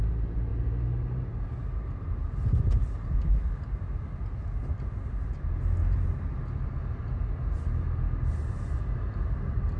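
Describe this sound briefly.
Low, steady rumble of a car's engine and road noise heard from inside its cabin while driving in traffic.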